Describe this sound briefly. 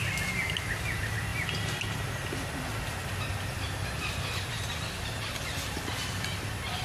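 Outdoor ambience.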